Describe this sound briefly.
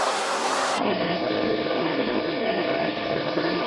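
Shallow mountain stream running over a cobble riffle: a steady rushing of water.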